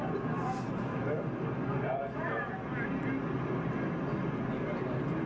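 Steady low rumbling noise from an old outdoor news film's soundtrack played over room speakers, with a few murmured voices.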